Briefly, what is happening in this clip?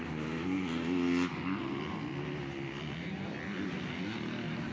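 Motocross dirt bike engines revving hard and dropping off as riders race the track. The pitch rises and falls again and again.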